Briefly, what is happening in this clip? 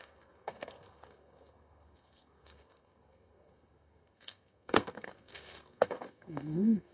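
Plastic hand rake combing through olive branches to strip the olives.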